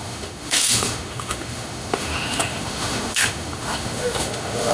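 Close-miked chewing of food, broken by a few short sharp clicks, the strongest just under a second in: a metal spoon working against a stainless steel plate.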